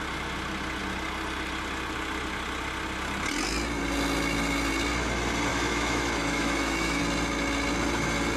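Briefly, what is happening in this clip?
John Deere 310D backhoe loader's four-cylinder turbo diesel running steadily as the backhoe boom is worked.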